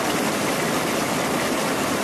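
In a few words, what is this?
river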